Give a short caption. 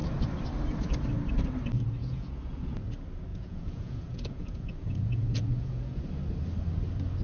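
Road noise heard from inside a moving car: a steady low rumble of engine and tyres in city traffic, with a humming drone that comes and goes.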